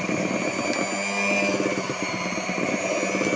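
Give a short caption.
Electric hand mixer running steadily, its beaters swishing through cake batter in a metal bowl.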